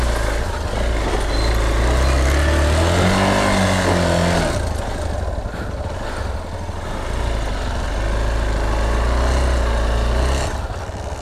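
Hero XPulse 200 motorcycle's single-cylinder engine revving on a muddy trail: the engine note rises about two and a half seconds in and falls again about two seconds later, keeps running under throttle, and drops to a quieter level near the end.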